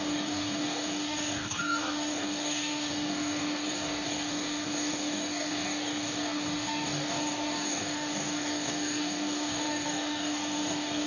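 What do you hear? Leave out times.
A Holztek RT1325V CNC router's spindle runs with a steady whine while its bit cuts circles through a plywood sheet. Under it comes the rushing of the dust-extraction hose drawing off the chips.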